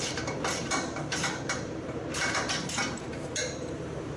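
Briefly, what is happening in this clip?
Hand wrench clinking against bolts and the steel tube frame of a race car as the bumper is bolted up snug: irregular clusters of sharp metallic clicks over a steady hum.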